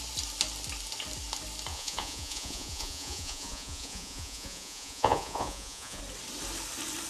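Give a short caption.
Chopped red onion sizzling in hot olive oil in a stainless-steel frying pan.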